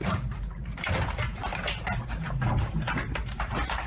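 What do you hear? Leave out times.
Footsteps crunching over brick rubble and loose debris, with broken masonry and other hard fragments knocking and clattering in a quick, irregular run of clicks and scrapes.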